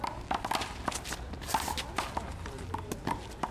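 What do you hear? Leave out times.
A one-wall handball rally: the small rubber handball smacks off the concrete wall and court, among quick scuffing sneaker footsteps. The sharp slaps and scuffs come in an irregular, rapid run.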